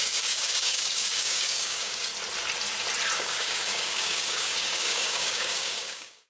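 Whole red snappers frying in hot oil in a wok: a steady, loud sizzle and bubbling of the oil that cuts off near the end.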